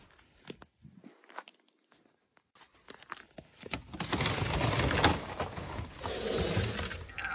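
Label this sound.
plastic sheeting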